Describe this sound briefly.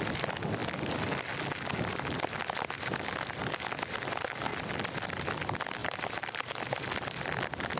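Very heavy rain pouring down hard on a road, a steady, loud hiss, with the wash of traffic driving through the wet.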